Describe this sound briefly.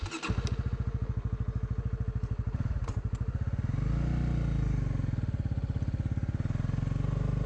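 Motorcycle engine running as it is ridden along a rough track.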